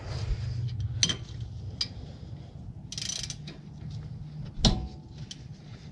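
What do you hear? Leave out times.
Half-inch-drive ratchet and 14 mm socket being worked on a brake caliper bolt: a handful of separate sharp metallic clicks and knocks.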